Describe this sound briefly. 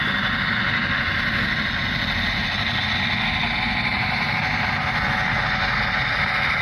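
HO-scale Intermountain F7 diesel model locomotives running on the layout.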